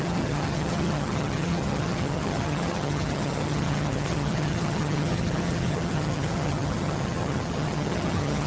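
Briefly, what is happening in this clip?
Seawash churning in the wake off the stern of a cross-channel ferry: a steady, loud rushing of water with a deep rumble underneath, swelling and easing slightly.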